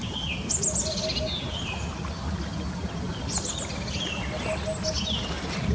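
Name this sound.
bird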